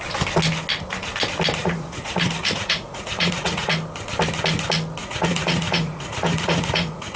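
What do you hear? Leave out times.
Electric flopping-fish cat toy running.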